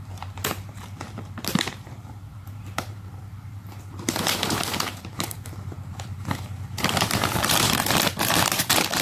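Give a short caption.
Foil-lined plastic snack bag of Doritos tortilla chips being handled, crinkled and torn open by hand: a few light crackles.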